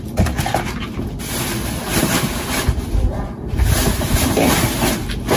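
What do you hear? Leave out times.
A paper bag rustling and crinkling as packaging is handled and dropped into it, with scattered light knocks.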